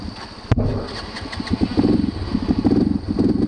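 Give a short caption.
Small single-cylinder Yamaha dual-sport motorcycle engine pulling along a rocky trail, revving up and down in bursts with quieter off-throttle stretches between.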